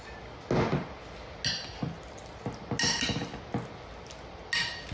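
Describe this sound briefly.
Metal utensils clinking and knocking against dishes in a string of separate taps, some with a short ring.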